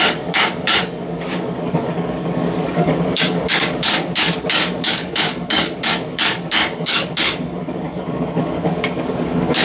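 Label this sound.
hammer and anvil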